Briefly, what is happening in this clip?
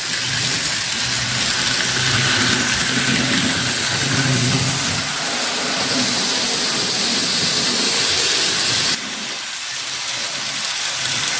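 N scale model trains running on track: a steady hiss with the faint whirr and rumble of small motors and wheels on rail.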